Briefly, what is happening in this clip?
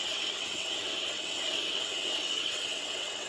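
Stone grader pressed against the turning wet grindstone of a Scheppach Tiger 3000VS sharpener, a steady gritty scraping over the machine's motor hum, roughening the stone to a coarse 220 grit.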